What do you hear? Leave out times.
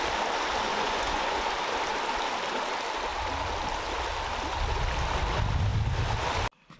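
A shallow river rushing over rocky shoals: a steady wash of water noise.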